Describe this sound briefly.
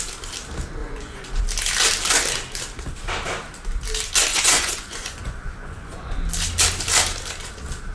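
Trading card pack wrappers being torn open and crinkled by hand, pack after pack.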